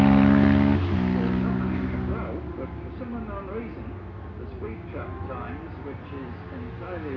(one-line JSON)
{"title": "Jacksons Ln, Scarborough, UK - Barry Sheene Classic Races 2009 ...", "date": "2009-05-23 14:00:00", "description": "Barry Sheene Classic Races 2009 ... 400 race with 125 ... 250 ... 400 ... one point stereo mic to minidisk ...", "latitude": "54.27", "longitude": "-0.41", "altitude": "144", "timezone": "GMT+1"}